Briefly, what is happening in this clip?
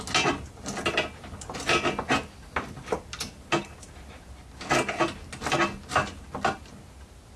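Hand tools tightening the small bolts that hold a UTV radiator fan motor to a fan shroud: a Torx driver turning from above while a wrench holds the nut below.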